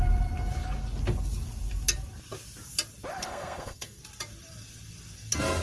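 Metal ladle stirring and scraping in a cooking pot, with light sizzling and a few sharp clinks against the pot. A low rumble fills the first second or so.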